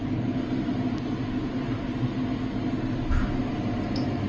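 Gas stove burner running steadily under a stainless steel wok, a low even rush. A single soft knock comes about three seconds in.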